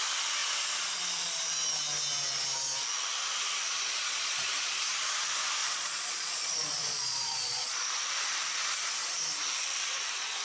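Angle grinder with a thin cut-off disc running at speed and cutting into the brass crimp ferrule on a propane regulator hose. Its steady high whine sags in pitch twice as the disc bites.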